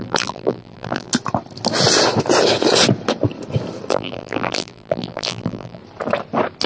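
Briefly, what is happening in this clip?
Close-miked chewing of chicken curry and rice eaten by hand, with many sharp, irregular clicks from the mouth.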